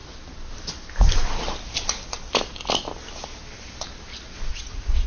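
Scattered clicks, knocks and low thumps as small toy monster trucks are handled and set down on carpet close to the microphone. The loudest thump comes just before the end.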